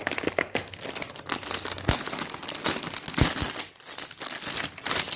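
Plastic snack packet of Fun Scoops crinkling and crackling as it is pulled and torn open by hand, resisting being opened. Two dull knocks come about one and a half and three seconds in.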